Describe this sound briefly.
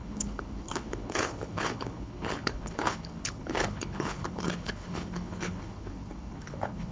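Close-miked mouth sounds of eating: chewing a forkful of dry casserole.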